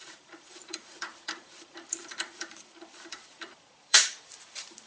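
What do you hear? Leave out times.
Threading die in a hand die-stock being turned on a copper starter-solenoid terminal stud clamped in a vise, chasing its threads: irregular clicking and scraping of metal on metal.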